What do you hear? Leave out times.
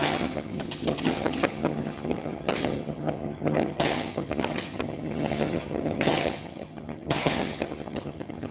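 Many fireworks exploding at once: an irregular string of sharp bangs over a constant crackling.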